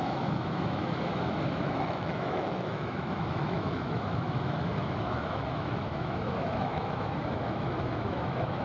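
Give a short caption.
F-4EJ Kai Phantom jet fighters' twin J79 turbojets at takeoff power during the takeoff roll.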